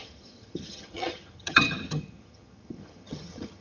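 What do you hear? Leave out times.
Steel clutch plates and friction discs clinking and scraping as they are handled and stacked onto the hub of a Carraro transmission clutch pack. Light, irregular metallic clinks, some with a brief ring, come thickest in the later part.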